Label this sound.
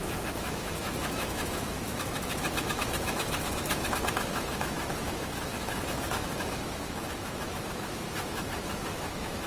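pencil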